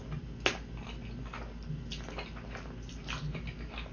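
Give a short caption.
Close-miked eating sounds from a mouthful of creamy fettuccine alfredo: wet chewing and slurping of noodles.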